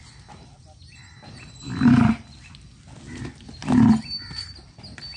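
A bull making two short, loud calls, about two seconds apart.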